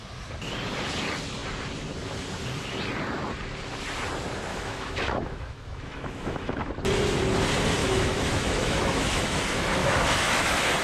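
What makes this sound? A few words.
ocean waves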